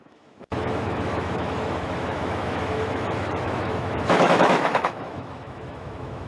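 Steady rush of wind and sea noise that cuts in suddenly about a second in. Just past four seconds comes a burst of rapid machine-gun fire, under a second long and the loudest sound: warning fire aimed at a vessel's hull.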